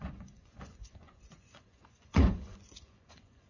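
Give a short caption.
Scattered light clinks and knocks of gear being handled.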